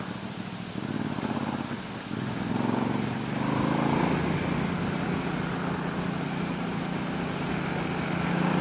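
Motorcycle engine heard from the rider's helmet camera, picking up revs about two and a half seconds in, then running at a steady pitch as the bike cruises.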